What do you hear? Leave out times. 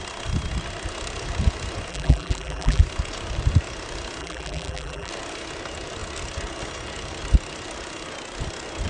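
Ride on a bicycle heard from a microphone at the handlebars: a steady rush of moving air and road noise, broken by irregular low thumps of wind buffeting the microphone.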